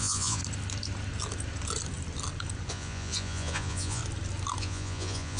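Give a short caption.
Several people chewing and gnawing grilled chicken legs close to the microphone, with scattered sharp clicks and crunches, over a steady low hum.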